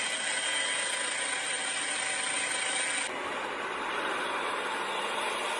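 Steady engine noise with a faint high whine, then, from about three and a half seconds in, red fire-service 4x4s and trucks driving past one after another with their engines running.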